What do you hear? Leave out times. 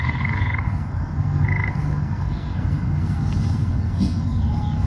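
A frog trilling in short bursts.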